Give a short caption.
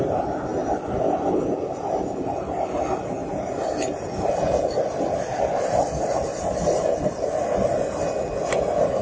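A steady, loud rushing noise, with a few sharp metal clinks of tools against a steel anvil.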